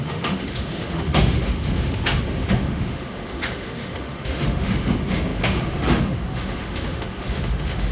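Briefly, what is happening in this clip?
Container flat wagons of a freight train rolling past: a steady low rumble with irregular clacks as the wheels cross rail joints.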